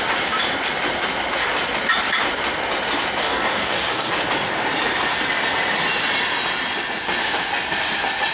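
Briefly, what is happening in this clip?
Empty freight hopper wagons rolling past on the rails.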